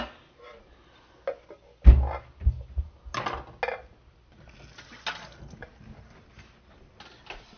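Ceramic dinner plates knocking and clinking as a stack is taken down from a kitchen cupboard and handled, with a heavier knock about two seconds in and lighter clinks after.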